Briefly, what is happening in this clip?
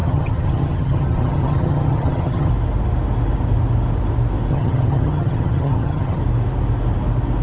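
Car driving, heard from inside the cabin: a steady low rumble of road and engine noise.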